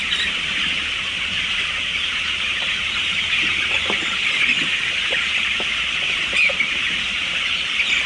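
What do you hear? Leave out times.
A huge flock of young chicks peeping all together in a steady, dense chorus of high chirps.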